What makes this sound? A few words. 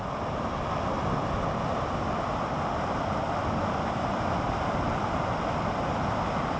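fountain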